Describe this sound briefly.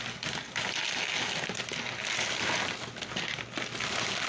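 A few sharp knocks.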